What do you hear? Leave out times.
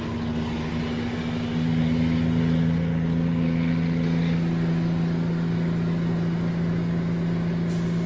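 Caterpillar 3406E inline-six diesel of a Peterbilt 379 pulling steadily under load, heard from inside the cab.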